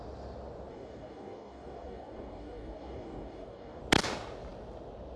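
Launch of a 30 mm Pirastar firework shell: one sharp bang about three and a half seconds in, with an echoing tail, over a steady low background rumble.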